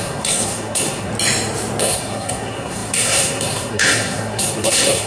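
Noodles being eaten with forks from plates: a run of about a dozen short, irregular scrapes and clinks of forks against the plates.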